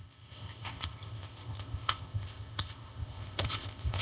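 Metal spatula clicking and scraping against a wok while food is stirred: scattered sharp clicks, then a louder scrape near the end, over a low rumble.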